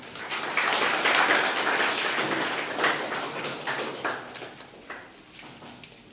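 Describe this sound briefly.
Small audience applauding.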